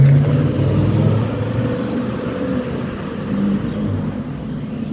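Delivery van's engine pulling away, rising a little in pitch at the start and then fading steadily as it drives off.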